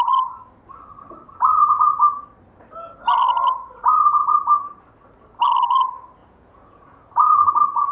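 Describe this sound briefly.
Zebra dove (perkutut) cooing.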